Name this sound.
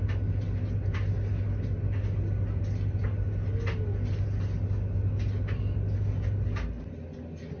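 spatula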